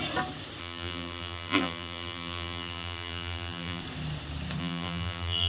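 Chopped onions, green chillies and curry leaves sizzling steadily in hot oil in a kadai. A spatula knocks against the pan once about two seconds in.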